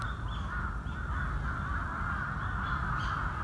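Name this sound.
birds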